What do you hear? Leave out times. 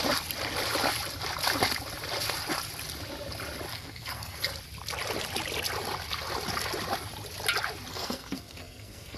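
Sparse knocks of plastic bottles and bait dropping against a large aluminium pot, one with a brief metallic ring.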